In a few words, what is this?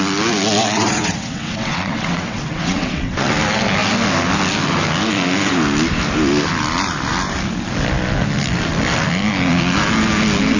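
motorcycle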